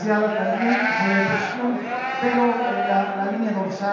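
Dorper sheep bleating, long wavering calls following one another with short gaps.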